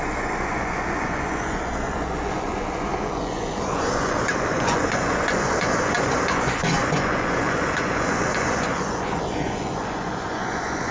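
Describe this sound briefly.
Primus Rekord-1 kerosene pressure stove burning at full flame.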